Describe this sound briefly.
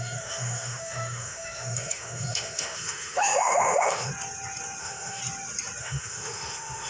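A dog barking in three bursts of rapid barks.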